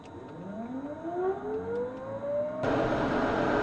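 Pratt & Whitney PT6A-67P turboprop engine spooling up on start, a whine that rises steadily in pitch. About three seconds in it gives way abruptly to a louder, steady rushing sound.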